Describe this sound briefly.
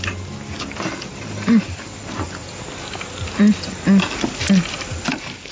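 Night insects, likely crickets, chirping steadily and high.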